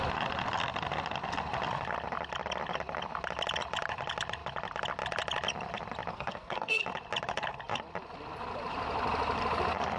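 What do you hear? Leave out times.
Motorcycle engine running as the bike rides slowly, with a steady low hum.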